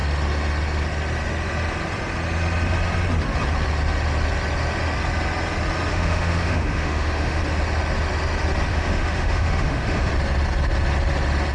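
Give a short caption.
Kawasaki Ninja H2 SX's supercharged inline-four engine running while the motorcycle cruises, its note rising and falling a little, over steady wind rush.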